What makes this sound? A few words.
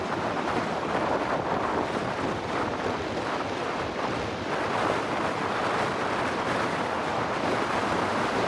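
wind and surf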